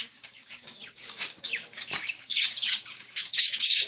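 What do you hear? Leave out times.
Small dogs whining in short, high squeaks while being hand-fed, mixed with quick wet chewing and lip-smacking.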